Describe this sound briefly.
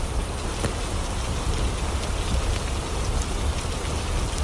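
Steady rain falling, an even hiss of many drops.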